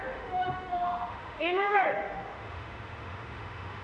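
Speech only: a voice says two short bits the recogniser did not catch, followed by quieter steady background noise.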